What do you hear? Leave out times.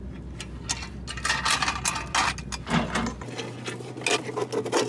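Irregular clanks, clicks and knocks of steel stove parts being handled: the ammo can stove's box and square pipe sections taken out and fitted together.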